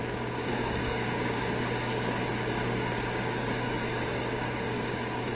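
Steady hiss of static-like noise with a low, even hum beneath it, unchanging throughout.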